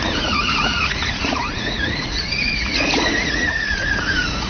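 Spinning reel being cranked to bring in a small hooked fish: a wavering whine from the reel that slides down in pitch and stops shortly before the end, with faint clicks.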